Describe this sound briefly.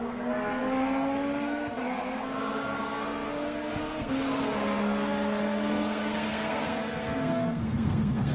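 Supercharged Toyota 2ZZ-GE 1.8-litre four-cylinder engine of a Lotus 2-11 race car at full throttle, its pitch climbing and dropping back with quick upshifts.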